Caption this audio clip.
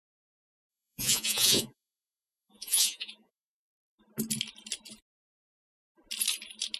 picking up keys from a table
car-keys, keys, OWI, pick-up, table